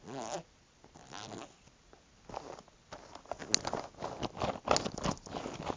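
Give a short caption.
A leaf-print zip pouch being zipped and handled right against an earphone microphone. It makes irregular scratchy clicks and rustles.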